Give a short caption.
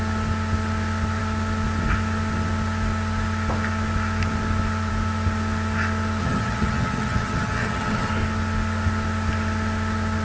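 Steady electrical hum: a low drone with several fixed higher tones over it, unchanging throughout.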